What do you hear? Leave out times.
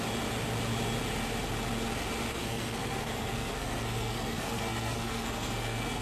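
Helicopter turbines and rotor running close: a steady high turbine whine over a low rotor throb as a Sikorsky S-76 helicopter lifts off a heliport pad and climbs away.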